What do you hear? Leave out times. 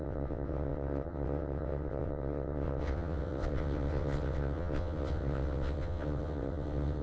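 Steady road noise from a Focus Mares CX cyclocross bike riding on wet tarmac: tyre rumble and wind on the bike-mounted camera's microphone, with a few faint clicks.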